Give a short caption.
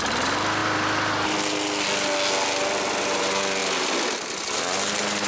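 Gasoline push lawn mower pull-started, catching at once and settling into a steady run.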